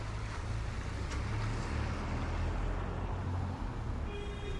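Road traffic close by: car engines running as vehicles pass, a steady low rumble with tyre noise over it. A brief high tone sounds about four seconds in.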